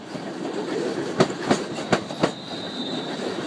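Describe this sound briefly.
British Rail Class 350 Desiro electric multiple unit departing and passing close by, its wheels clacking over the rail joints in a long run of sharp clicks.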